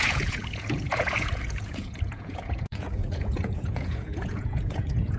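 Water lapping and trickling against the hull of a small fishing boat, over a steady low rumble. There are short splashy noises at the start and about half a second in.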